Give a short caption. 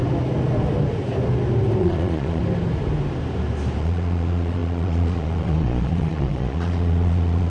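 Interior of a 2004 New Flyer DE40LF diesel-electric hybrid bus with a Cummins ISL diesel and Allison E Drive. The drive's electric whine falls in pitch as the bus slows.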